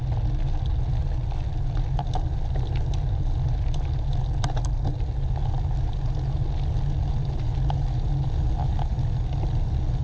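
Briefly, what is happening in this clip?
Steady low rumble of wind and motion noise on a moving camera's microphone, with scattered clicks and rattles.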